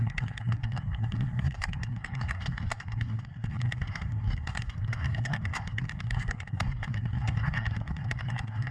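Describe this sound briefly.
Mountain bike descending a fast dirt trail, heard from a camera riding along: wind rumbling over the microphone, tyres rolling over dirt and frequent rattles and knocks from the bike over bumps.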